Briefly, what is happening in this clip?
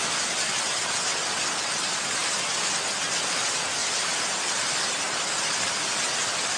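Steady heavy rain, an even hiss with no separate impacts.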